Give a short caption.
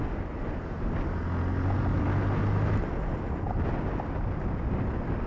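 Motorcycle engine running under way on a gravel road, with wind buffeting the microphone.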